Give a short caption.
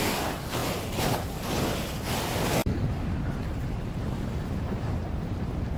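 Small waves breaking and washing up a sandy beach, with wind on the microphone.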